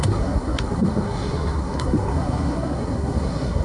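A steady low rumble with a few faint, sharp clicks as a small largemouth bass is handled and the lure worked free of its mouth.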